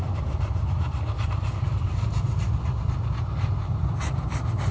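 Small folding utility-blade knife cutting through a bread roll: faint scratching of the blade through the crust, with a few sharper scrapes near the end, over a steady low background hum.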